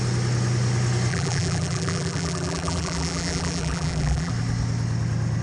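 A 1997 Ford F-150's six-cylinder engine, a 4.2 L V6, idling just after a −35 °F cold start on ether. The idle wavers about three seconds in, then steadies.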